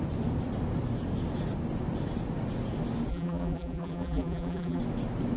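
Felt-tip marker squeaking on a whiteboard as words are written: a run of short, high squeaks, one per pen stroke, coming irregularly.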